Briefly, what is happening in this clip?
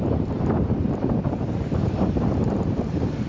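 Wind buffeting the microphone over the low rumble of cars on the drag strip, steady throughout.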